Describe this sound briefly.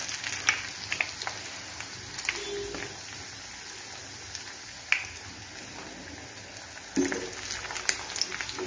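Breaded paneer fingers frying in hot oil in a nonstick pan: a faint crackling sizzle that slowly quietens.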